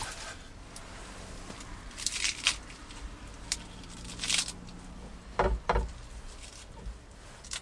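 Crisp lettuce leaves being torn apart by hand and dropped into a metal cup: short, scattered crackling tears, with two low knocks about halfway through.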